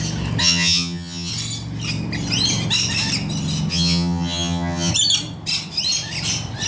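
Rainbow lorikeets squawking, shrill short calls coming several times a second. Under them is a low steady hum that cuts off suddenly about four and a half seconds in.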